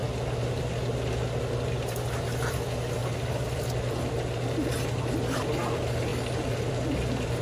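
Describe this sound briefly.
Kitchen work over a steady low hum, with a few light clinks while batter is stirred.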